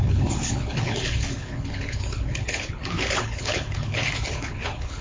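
Eating by hand from a plate: an irregular run of light clicks and clinks as fingers work rice and fish against the plate.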